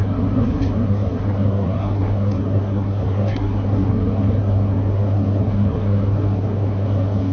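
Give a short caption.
Steady hum inside an electric commuter train carriage standing at a station platform.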